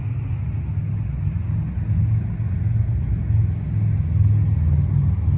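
Low, wavering outdoor rumble with no clear events in it.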